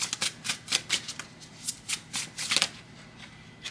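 A deck of tarot cards being shuffled by hand: a quick run of about a dozen crisp card flicks that stops about three seconds in.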